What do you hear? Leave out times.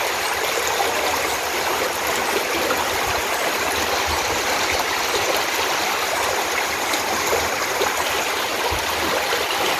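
Muddy floodwater rushing steadily down a road, a continuous stream-like rushing.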